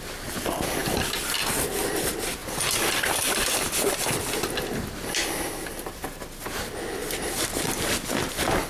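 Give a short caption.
Cloth rag rubbing over a bicycle frame in irregular wiping strokes, polishing off sprayed furniture polish, with a few light knocks.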